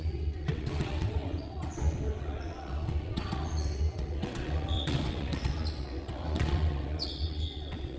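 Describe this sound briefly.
Indoor volleyball being played on a hardwood gym floor: repeated sharp smacks of the ball being hit, short high squeaks of shoes on the court, and players calling out, all echoing in a large gym over a steady low hum.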